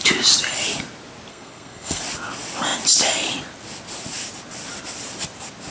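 A man whispering faintly to himself in a few short, breathy bursts, without voice.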